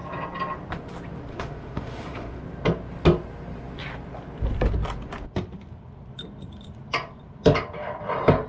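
Metal plow parts and hardware being handled, giving irregular sharp clinks and knocks, several close together in the second half.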